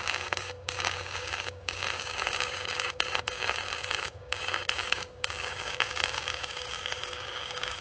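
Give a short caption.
Stick arc welding with a Power Fist 110 inverter arc welder.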